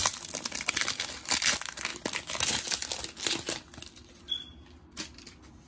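A trading-card pack's wrapper crinkling as it is torn open by hand, a dense crackling for about four seconds, then fainter handling of the cards with a few light clicks.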